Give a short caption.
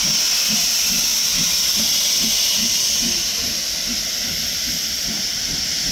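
Steam locomotive letting off steam.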